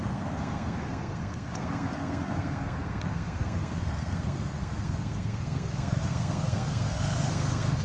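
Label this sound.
traffic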